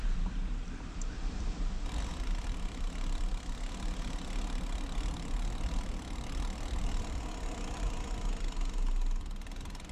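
Wind buffeting the microphone of a handlebar-mounted action camera during a bicycle ride, a loud, uneven low rumble with road and tyre noise underneath.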